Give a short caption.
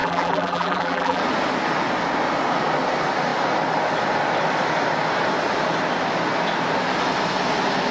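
Airliner jet engines running.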